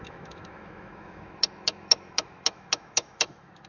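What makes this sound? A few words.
hand tools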